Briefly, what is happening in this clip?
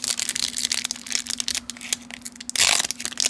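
Foil wrapper of a 1991 Leaf Studio baseball card wax pack being worked open by hand, crinkling steadily.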